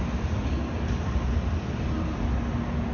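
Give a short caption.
Steady low rumble of Shinkansen platform ambience as an N700 series train approaches from far down the track.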